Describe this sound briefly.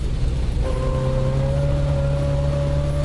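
1977 Isuzu Gemini coupe's 1600cc four-cylinder engine running hard, heard from inside the cabin, over a steady hiss of gravel and tyre noise.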